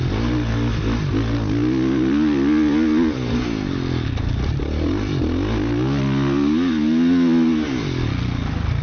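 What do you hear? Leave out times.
GasGas 450 motocross bike's single-cylinder four-stroke engine, a newly built race engine, revving hard and backing off over and over as it is ridden.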